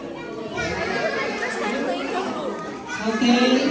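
Overlapping chatter of children and young people talking over one another in a large hall, with one voice getting louder about three seconds in.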